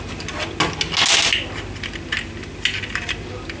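Small plastic clicks and a short scraping rattle as the sections of a plastic zigzag pencil magic box are handled and the pencil pieces are pulled out. One sharp click comes a little under a second in, the scrape just after, then a few lighter clicks.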